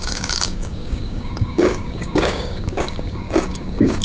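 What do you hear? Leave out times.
Close-miked eating sounds of two people chewing mouthfuls of chicken curry and rice, with irregular wet smacks and sharp clicks, and fingers mixing rice on metal plates.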